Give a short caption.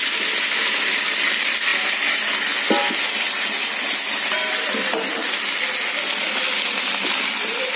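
Boiled chicken pieces sizzling in hot oil in a metal kadai.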